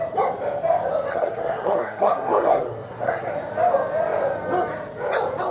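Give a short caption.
Many dogs in a shelter kennel barking and yipping at once, a dense, unbroken din of overlapping barks.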